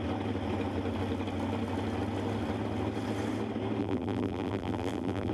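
Pickup truck engines idling steadily.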